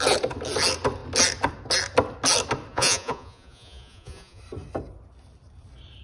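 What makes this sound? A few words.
drill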